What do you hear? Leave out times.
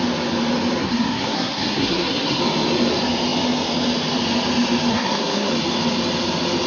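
Steady hum of a bathroom extractor fan: a low tone over an even hiss.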